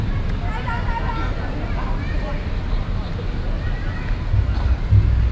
New Taipei City Hall, Banqiao District, Taiwan - In the Plaza
In the Plaza